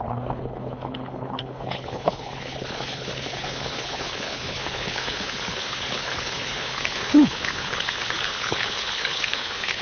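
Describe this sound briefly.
Heavy rain falling steadily on lake water and the boat, a constant hiss.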